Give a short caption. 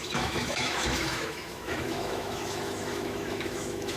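Pots bubbling on the hob, a pot of tagliatelle boiling and a pan of tomato sauce simmering.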